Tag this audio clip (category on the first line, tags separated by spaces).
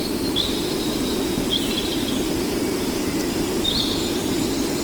Soundscapes > Nature
raspberry-pi modified-soundscape sound-installation phenological-recording field-recording weather-data nature Dendrophone natural-soundscape soundscape data-to-sound artistic-intervention alice-holt-forest